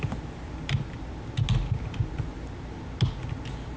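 Computer keyboard keystrokes: a handful of separate, irregularly spaced key clicks as a search word is typed, the loudest about three seconds in.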